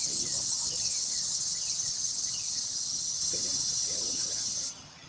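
A steady high-pitched drone of insects, with a bird's short falling chirps over it; the drone cuts off abruptly near the end.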